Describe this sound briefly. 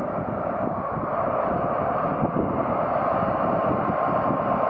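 DR class 118 (V180) diesel-hydraulic locomotive running in with a passenger train.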